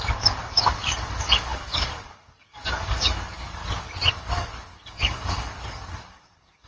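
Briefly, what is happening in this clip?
Birds chirping in many short, quick notes over a low rumble.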